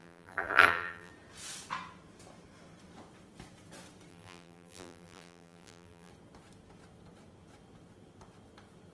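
Kitchenware clattering sharply against the counter about half a second in, with a couple of smaller knocks just after, then faint rasping as a block of cheese is rubbed over a flat handheld grater.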